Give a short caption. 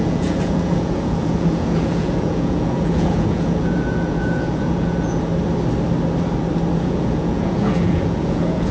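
Inside a Toronto Flexity Outlook streetcar: a steady electrical hum over a low rumble of the car and rails.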